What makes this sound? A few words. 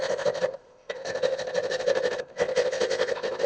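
file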